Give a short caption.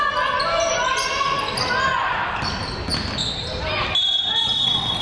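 Live basketball game sounds in a large gym: the ball bouncing on the hardwood floor, short high squeaks of sneakers, and players and spectators calling out.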